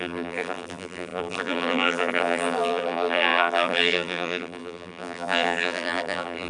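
Several voices talking at once: chatter.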